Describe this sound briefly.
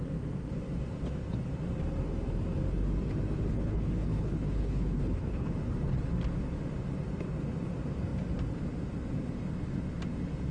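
Steady low engine and road rumble heard from inside a moving car.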